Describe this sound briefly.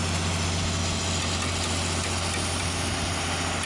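Engine of a rail-mounted track-relaying gantry machine running steadily with a low hum.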